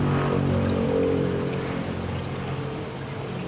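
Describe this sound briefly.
Aquarium aeration bubbling steadily from an air stone.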